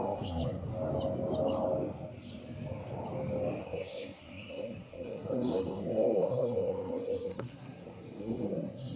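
Airbus A320-214 airliner passing overhead on approach: a low jet-engine rumble with a steady whine that drifts slightly lower in pitch, then fades near the end. Small birds chirp throughout, and there is one sharp click about three-quarters of the way through.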